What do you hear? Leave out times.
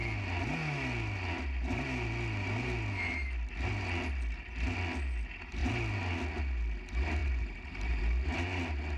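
Formula Junior single-seater's engine, heard from on board.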